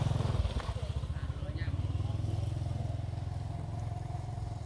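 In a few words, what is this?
vehicle engine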